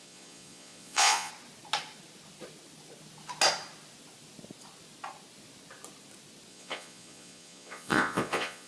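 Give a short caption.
Sharp clicks and knocks of small hard toys, a small metal tin among them, being handled and knocked about by a baby. The sounds are scattered single taps.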